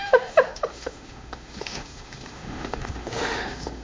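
A man's high, wavering whine of disgust, trailing into a few short vocal bursts in the first second, then a soft breathy hiss about three seconds in.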